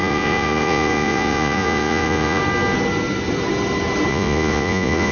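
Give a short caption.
CNC wood-turning lathe running.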